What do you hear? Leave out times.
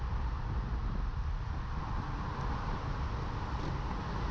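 Steady driving noise picked up by a vehicle-mounted camera in city traffic: heavy wind rumble on the microphone with road and engine noise.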